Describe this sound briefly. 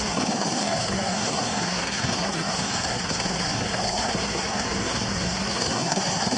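CV-22B Osprey tiltrotor running on the ground with its proprotors turning, a loud, steady rotor and engine noise.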